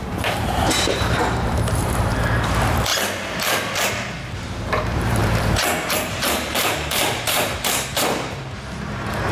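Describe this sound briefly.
Cordless impact driver driving a screw into diamond-plate aluminum.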